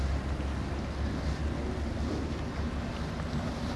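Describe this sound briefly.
Wind buffeting the microphone over choppy harbour water, with the steady low hum of a boat engine underneath.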